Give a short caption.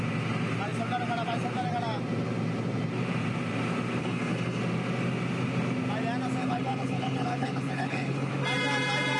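Bus engine droning steadily at speed, with loud horn blasts.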